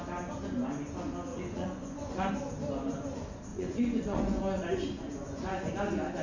Nordstadt, Wuppertal, Deutschland - alt-wuppertal
gaststätte alt-wuppertal, höchsten 2, 42105 wuppertal